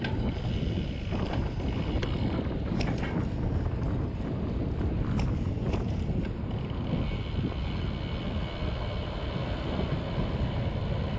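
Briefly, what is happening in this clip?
Wind buffeting the microphone of a road-bike rider on the move, a steady rumbling noise.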